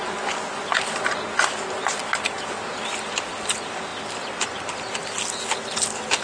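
Eating sounds: irregular sharp clicks and smacks of a mouth chewing, with no steady rhythm.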